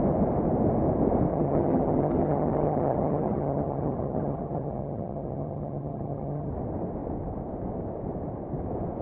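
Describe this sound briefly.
Muffled wind rush on an action camera's microphone and bicycle tyre rumble on concrete during a fast downhill ride.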